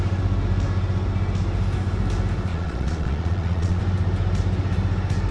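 A steady low machine hum, with faint soft clicks from the camera body being handled.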